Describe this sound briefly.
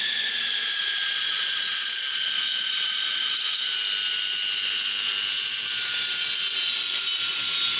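Homemade bandsaw built from a DeWalt circular saw, its universal motor run at a reduced 140 V through a transformer.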